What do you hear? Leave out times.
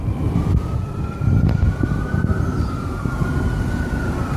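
Emergency vehicle siren wailing.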